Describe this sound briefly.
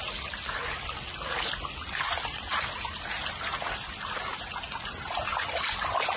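Water sloshing and trickling as a gold pan is worked in a stream, with short splashes and the rattle of gravel raked by hand in the pan.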